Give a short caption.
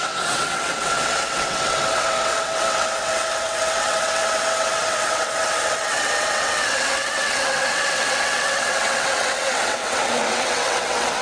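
Dual-battery cordless chainsaw (KM Grand LR-C160, 16-inch bar) cutting through a thick log, its electric motor whining steadily over the rasp of the chain in the wood.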